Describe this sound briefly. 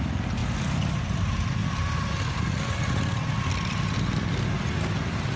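Several racing ride-on lawn tractor engines running together, a steady low drone.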